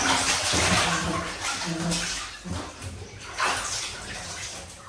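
Bathwater splashing and sloshing in irregular surges as someone is washed, loudest in the first half and fading toward the end.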